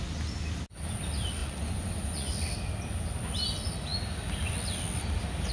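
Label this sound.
birds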